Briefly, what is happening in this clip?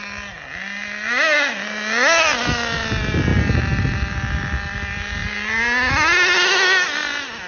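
Traxxas Nitro Rustler's Pro 15 two-stroke nitro engine idling with a steady buzz and revving up in repeated short bursts as the truck drives, its pitch rising and falling with each blip.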